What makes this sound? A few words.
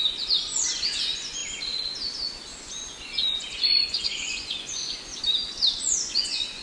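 birds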